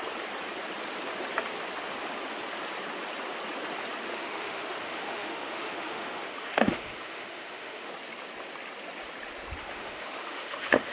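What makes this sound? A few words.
stream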